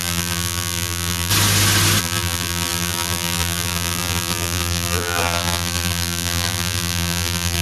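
Hot water tap running steadily at a kitchen sink, heard as an even hiss, with a steady low hum underneath.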